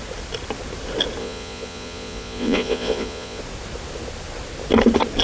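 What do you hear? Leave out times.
Dry forest litter (pine needles, leaves, twigs) crackling and crunching in four short bursts as the scope-mounted camera and rifle are moved low over the ground.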